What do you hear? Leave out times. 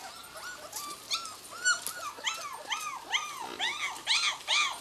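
Puppy whining.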